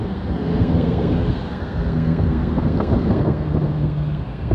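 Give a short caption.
Moving city bus running along a street: a steady engine hum and road rumble with wind on the microphone.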